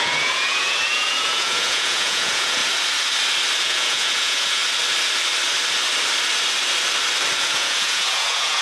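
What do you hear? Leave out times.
Metal lathe with a variable-frequency-drive motor spinning up to 2000 RPM.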